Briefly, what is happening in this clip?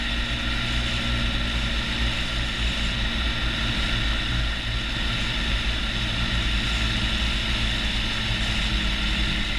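Motorcycle being ridden along a road: engine running under steady wind rush and buffeting on the bike-mounted microphone.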